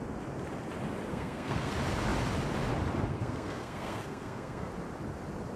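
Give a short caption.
Sea waves washing and wind rushing in a steady noisy wash.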